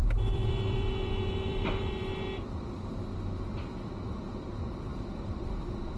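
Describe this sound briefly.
Steady engine and road rumble inside a moving car.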